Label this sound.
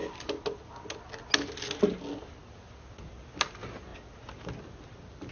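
ratchet strap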